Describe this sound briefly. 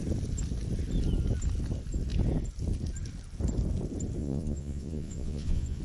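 Wind buffeting and handling noise on a phone microphone carried at arm's length while walking: a steady low rumble with irregular thumps and surges.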